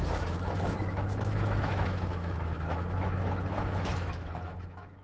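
A landmine goes off with a single sharp blast beside an armoured mine-clearing machine. The machine's engine then runs on with dense metallic clanking and grinding, fading out about five seconds in.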